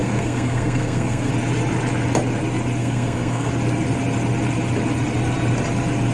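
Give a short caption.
A pot of doenjang ramyeon broth bubbling on the stove under a steady low hum.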